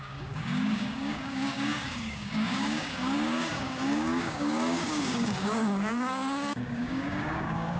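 Rally car engines at full throttle on a gravel stage, the note rising and falling again and again through gear changes and lifts.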